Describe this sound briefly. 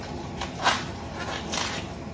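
Red cabbage leaves being torn off the head by hand.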